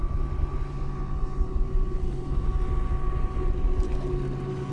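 A boat motor running steadily, a low hum whose pitch shifts slightly about four seconds in, under a loud rumble of wind on the microphone.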